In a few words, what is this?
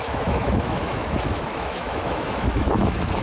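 wind noise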